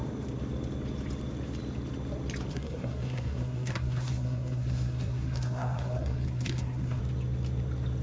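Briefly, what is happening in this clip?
Dripping and pouring water with small wet slaps and clicks as a catch of small fish and shrimp is sorted by hand on a wet board.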